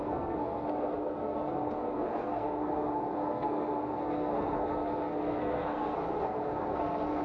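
Skis running over packed snow with wind rumble on a helmet-mounted camera's microphone, and a steady hum underneath.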